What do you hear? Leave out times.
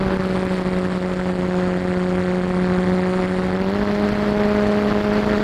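Onboard sound of a model airplane's motor and spinning propeller: a steady drone over a rush of air.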